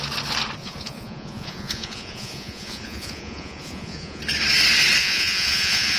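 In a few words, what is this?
target carrier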